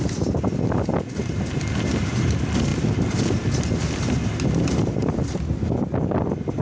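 Wind buffeting the microphone, over the rumble of a vehicle driving along a road.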